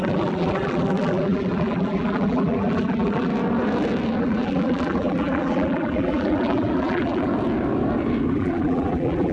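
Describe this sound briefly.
Jet noise from a Dassault Rafale C fighter's twin Snecma M88 engines as it flies its display pass.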